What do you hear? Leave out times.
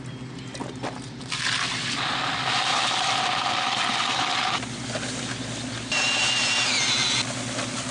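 Cordless drill with a paddle mixer running in three short bursts.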